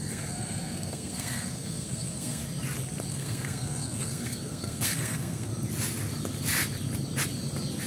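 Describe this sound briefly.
Rural ambience: insects chirping steadily in a high pitch.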